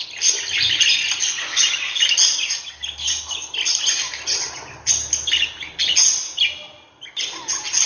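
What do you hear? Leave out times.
Pet budgerigars chattering.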